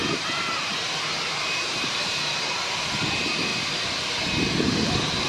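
Airbus A320 jet engines running at taxi power: a steady rushing hum with a faint high whine on top. Irregular low rumbling swells come and go, strongest near the end.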